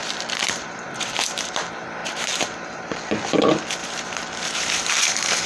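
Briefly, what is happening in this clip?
Bubble wrap being cut open with a pocket knife and unwrapped. Scattered crinkles and clicks.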